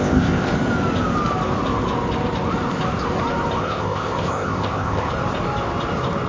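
Emergency vehicle siren over a steady background rumble. It sounds a slow wail falling in pitch, then switches a little before halfway to a fast yelp of about two rises a second, and begins a slow wail again near the end.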